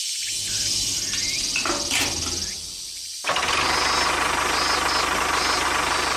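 A miniature DIY tractor's motor running: a lower steady hum with a few clicks at first, then a louder steady running sound that cuts in suddenly a little past halfway as the tractor drives off pulling its trailer.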